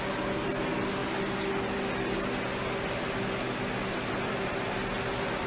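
Turbocharged car engine running at a steady speed, heard from close up as a dense, even drone with a constant low hum and no change in pitch.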